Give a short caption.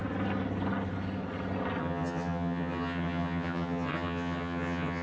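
Grumman TBM Avenger's Wright R-2600 fourteen-cylinder radial engine and propeller running steadily through a low flypast.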